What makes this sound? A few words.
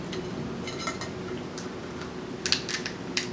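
crab shell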